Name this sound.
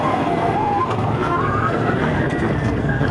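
police siren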